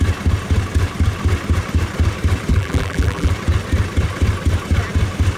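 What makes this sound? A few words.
tractor engine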